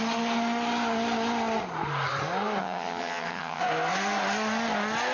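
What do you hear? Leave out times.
Drift cars powersliding with tyres skidding and squealing, engines revving hard. The engine note swings quickly up and down as the throttle is worked, with two short dips in level where the throttle is lifted.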